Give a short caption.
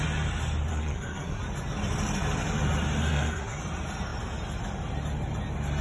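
Western Star truck's engine droning heard from inside the cab on a downhill run, with road and wind noise.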